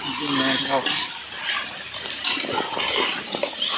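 Metal spoon scraping and clinking in a cooking pot as curry is stirred, with faint voices talking in the background.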